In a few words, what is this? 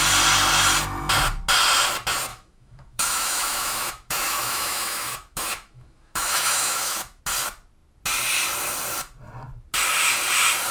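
airbrush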